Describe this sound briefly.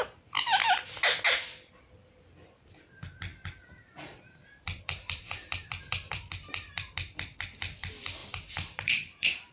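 Indian ringneck parakeet making sounds.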